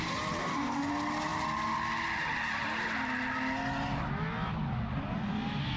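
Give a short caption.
A drift car's engine revving hard, its pitch dipping and climbing again several times as the throttle is worked, over the hiss and squeal of tyres sliding sideways.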